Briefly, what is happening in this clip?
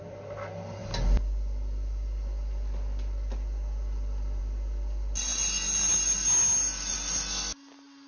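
Bench grinder switched on and running with a steady hum while a dull lawnmower blade is sharpened on the wheel.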